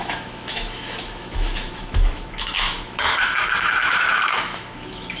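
Plastic hummus tub being handled and opened: a few knocks and clicks, then about a second and a half of fast, crackling tearing as the plastic seal is peeled off the tub.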